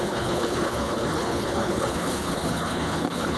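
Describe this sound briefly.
Steady low hum and hiss inside a Thyssen hydraulic elevator car as it travels down.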